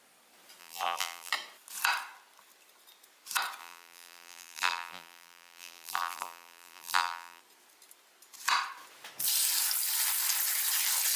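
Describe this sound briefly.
Dishes and a glass bowl knock and clink several times.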